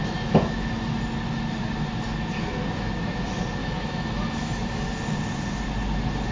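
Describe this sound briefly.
Siemens C651 metro train's traction motors whining over a steady running rumble inside the car.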